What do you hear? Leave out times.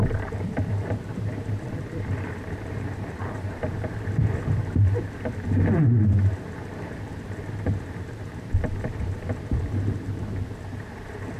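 Double-bladed kayak paddle stroking through lake water, each stroke a splash with drips off the blade.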